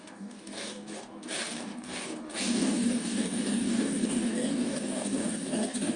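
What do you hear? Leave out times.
Miniature four-cylinder boxer model engine being cranked by an electric drill and catching in a few short stuttering bursts.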